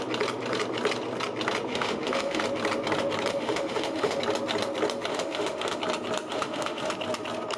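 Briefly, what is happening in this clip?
Domestic sewing machine free-motion stitching through a cardboard postcard with the feed dogs lowered, the needle running in a rapid, even rhythm of strokes.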